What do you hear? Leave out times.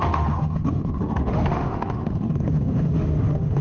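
Underwater noise picked up by a diver's camera.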